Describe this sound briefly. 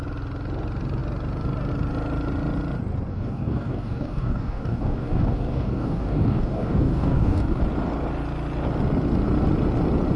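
Royal Enfield Hunter 350's single-cylinder engine running while the bike is ridden along the road, mixed with rushing wind noise on the microphone.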